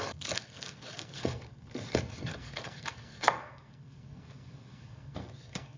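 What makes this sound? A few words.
knife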